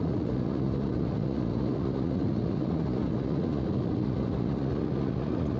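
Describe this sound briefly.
Steady cabin noise of an Embraer E175 twin-engine jet in flight: a low, even mix of engine and airflow noise.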